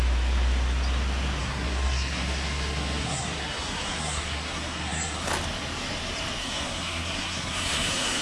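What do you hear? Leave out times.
Road traffic.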